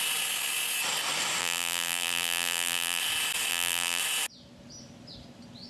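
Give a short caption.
Angle grinder with a thin cut-off disc cutting through a threaded steel rod.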